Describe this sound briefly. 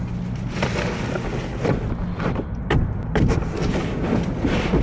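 A few scattered knocks and thumps of handling around a car.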